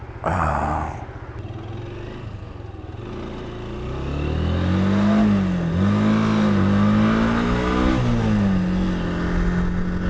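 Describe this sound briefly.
Motorcycle engine idling at the curb.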